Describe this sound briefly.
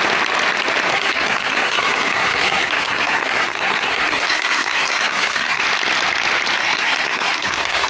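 Audience applauding steadily, many hands clapping at once with no let-up.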